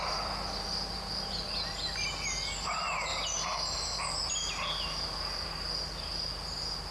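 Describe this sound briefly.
Evening field ambience: an insect's steady high trill runs throughout.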